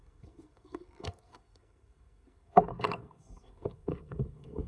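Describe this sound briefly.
Hands handling a clear plastic tub and its lid: irregular plastic clicks and knocks.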